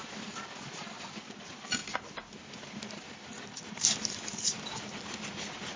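Crisp crunching of a fried spring roll being bitten and chewed: a few sharp crackles about one and a half seconds in and a louder cluster around three and a half seconds in, over a low steady hum.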